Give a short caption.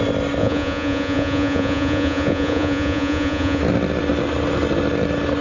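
Sharp electric hand mixer running steadily, its beaters whipping softened butter and powdered sugar in a stainless steel bowl.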